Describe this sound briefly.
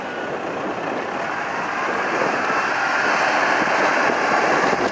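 Caterpillar IT18B wheel loader's diesel engine running as it drives.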